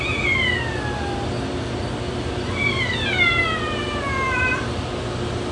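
Ragdoll kitten meowing twice, each call sliding down in pitch: a short meow just after the start, then a longer one about two and a half seconds in.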